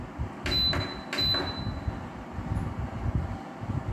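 A NOMA infrared cabinet heater's control panel beeping twice as its timer button is pressed: two short, high beeps about two-thirds of a second apart, around a second in.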